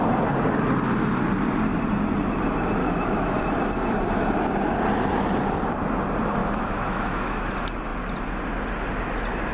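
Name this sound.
diesel locomotive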